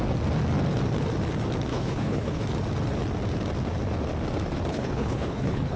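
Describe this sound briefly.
Steady low rumble of the Long March 5 rocket's engines in powered ascent.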